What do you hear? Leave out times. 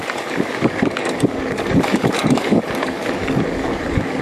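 Mountain bike ridden over a rough dirt track: tyres running on the dirt and the bike rattling with many small knocks over the bumps, with wind buffeting the microphone.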